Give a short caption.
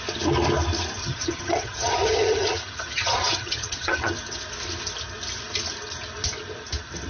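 A tap running into a bathroom sink, with irregular splashing as water is scooped and rinsed after a wet shave.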